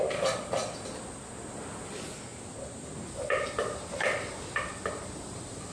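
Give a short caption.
Spoon and chopsticks clinking and scraping against a metal pot and metal bowls while people eat.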